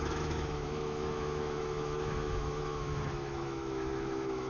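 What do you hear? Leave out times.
Yamaha DT125 YPVS two-stroke single-cylinder trail bike engine running at modest revs, its pitch drifting slowly up and down with the throttle.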